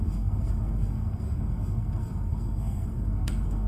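Steady low rumble, with two short sharp clicks near the end as a Walther P22 pistol is handled during reassembly.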